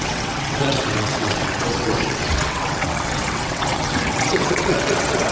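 A small fountain's water jet splashing steadily into its basin.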